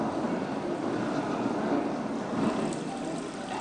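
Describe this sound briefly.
Water spraying from a galvanized sheet-metal hood and splashing into a metal tub.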